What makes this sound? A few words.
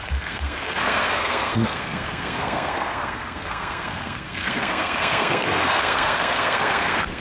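hammer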